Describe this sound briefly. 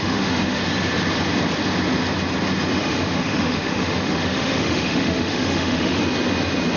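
Freight trains passing close by: the steady rumble and clatter of diesel locomotives and auto-rack cars on the rails.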